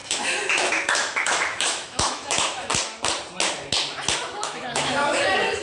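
A group clapping hands in a steady rhythm, about three claps a second, with voices calling out over it.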